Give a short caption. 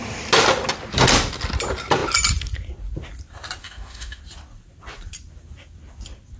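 Steady rain hiss.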